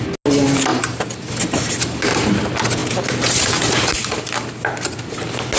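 Clear plastic takeout container crackling and clicking as it is handled and its snap lid is pried open, with many irregular sharp clicks.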